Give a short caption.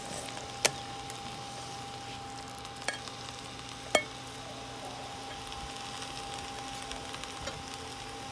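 A plastic rice paddle stirs and fluffs freshly cooked rice in a metal hagama, with soft scraping. Several sharp knocks of the paddle against the pot stand out as the loudest sounds.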